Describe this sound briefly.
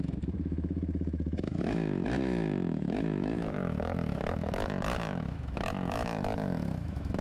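Single-cylinder Yamaha Raptor ATV engines revving up and down over and over as the quads ride a dirt trail. Sharp knocks and rattles run through it.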